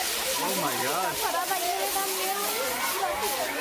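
Castillo firework tower burning: its spinning wheels and spark fountains give a loud, steady hiss. Onlookers' voices rise and fall over it.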